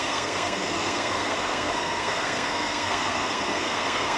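Steady, even hiss of rushing air with no rhythm or breaks.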